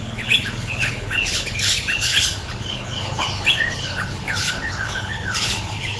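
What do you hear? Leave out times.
Many caged birds chirping and squawking in short, overlapping calls, with quick trills now and then. A steady low hum and scattered clicks run underneath.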